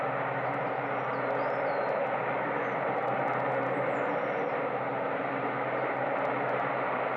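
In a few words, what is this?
helicopter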